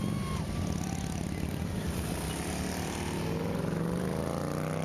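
Engines of several cruiser and touring motorcycles riding out in a group. One bike's engine note rises as it accelerates, from about three seconds in to near the end.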